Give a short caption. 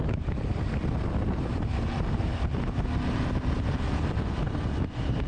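KTM 890 Adventure's parallel-twin engine running steadily under way, its note drifting a little in pitch with the throttle, under heavy wind noise on the microphone.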